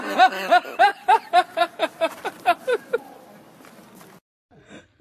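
A person laughing hard in a rapid string of short ha-ha bursts, about four a second, that stops a little after two and a half seconds in.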